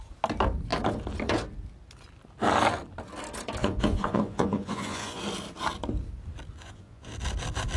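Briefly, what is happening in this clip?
Hand hacksaw cutting through a plastic scooter fan cover: several runs of quick back-and-forth rasping strokes, with short pauses between runs.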